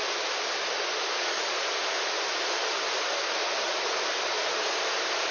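Heavy rain falling on a tarp tent canopy, a steady even rush.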